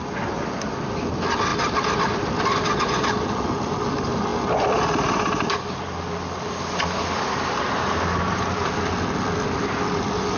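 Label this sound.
motorcycle engine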